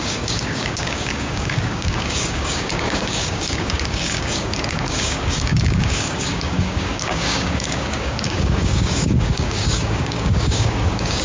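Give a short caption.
Short bursts of aerosol spray paint hissing from a spray can, one after another.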